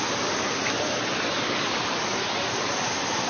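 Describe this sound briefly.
Steady rush of water from a waterfall and the shallow rocky stream below it, tumbling over stones.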